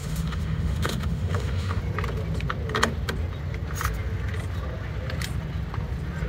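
Scattered light clicks of a plastic LED flasher relay and its connector being handled and pushed into the socket by hand, over a low steady background rumble.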